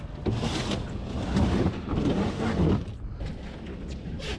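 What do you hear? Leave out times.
Knocks and clatter from a plastic Igloo cooler being opened and handled on a boat deck.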